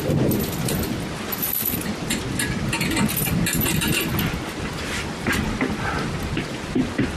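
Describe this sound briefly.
Dog-grooming sounds: a hand tool scratching through a West Highland White Terrier's coat.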